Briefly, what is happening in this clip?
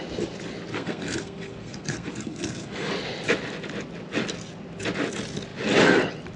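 9-inch serrated SORD fillet knife sawing and scraping through a black drum's tough scales and along its backbone in short, crunchy strokes.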